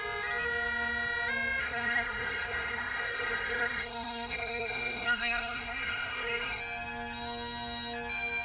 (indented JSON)
{
  "title": "Tempelhof, Berlin - bagpipe player practising",
  "date": "2013-08-11 16:00:00",
  "description": "3 bagpipe players practising on Tempelhofer Feld, surrounded by the noise of the nearby Autobahn.\n(Sony PCM D50, DPA4060)",
  "latitude": "52.47",
  "longitude": "13.40",
  "altitude": "50",
  "timezone": "Europe/Berlin"
}